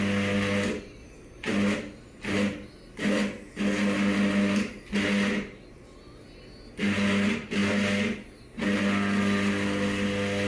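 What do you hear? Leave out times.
Stepper motors of a DIY motion-control camera slider rig running backwards, giving a steady pitched hum.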